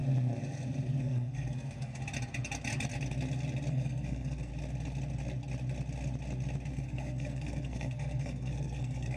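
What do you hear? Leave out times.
2004 Pontiac GTO's 5.7-litre LS1 V8, fitted with a Futral F14 camshaft and a full exhaust, idling steadily at the tailpipes.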